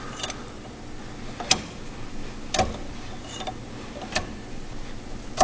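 JKS quick-disconnect sway bar link being spun by hand on its threads to set its length, giving scattered light clicks, about one a second.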